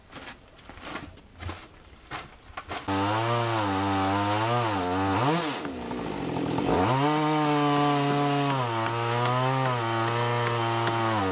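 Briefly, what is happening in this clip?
Chainsaw on an Alaskan chainsaw mill running at full throttle while ripping a log lengthwise into a board, its pitch sagging now and then under load.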